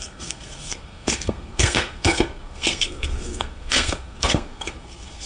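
Oracle cards being shuffled by hand to draw a card: faint, irregular soft taps and flicks, with a short rustle near the end.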